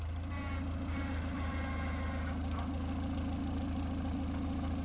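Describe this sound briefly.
1942 Farmall M's four-cylinder gasoline engine running through a stainless steel straight-pipe exhaust as the tractor drives off.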